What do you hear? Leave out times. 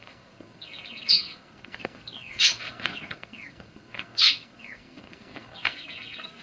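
Paper pages of a thick handmade book being flicked through and turned, with a small bird chirping repeatedly alongside: short falling chirps and a couple of quick trills.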